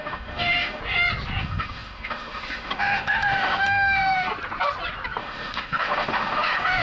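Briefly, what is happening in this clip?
A large flock of mixed Sonali chickens clucking steadily.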